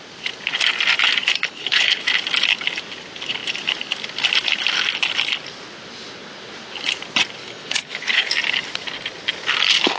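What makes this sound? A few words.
leaf rustling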